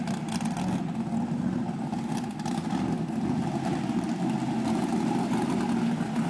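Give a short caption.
Asphalt modified race car's engine running as it is driven around.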